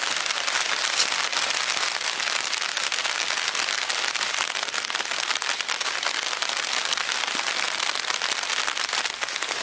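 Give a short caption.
Steady rain pattering on the fabric of a pop-up hub tent: a dense, even hiss of drops with many small ticks.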